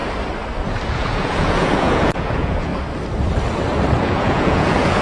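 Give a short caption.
Small waves washing onto a pebbly shore, with wind buffeting the microphone.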